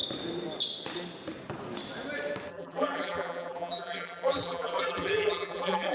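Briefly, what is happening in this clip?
Basketball game on a hardwood court: the ball bouncing with players running, and players and coaches calling out, all echoing in a large, mostly empty gym.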